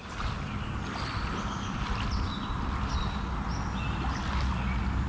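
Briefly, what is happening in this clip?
Many small forest birds chirping and singing in short high calls, over a low steady rumble.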